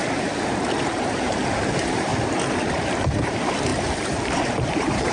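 River current rushing and lapping around a drifting boat, with a few low knocks, the strongest about three seconds in.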